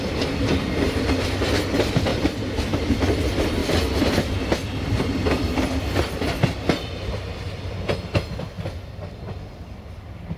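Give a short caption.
Siemens Desiro VT642 two-car diesel multiple unit approaching, passing and moving away.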